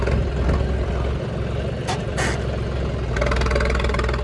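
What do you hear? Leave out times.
Dumper truck engine running steadily.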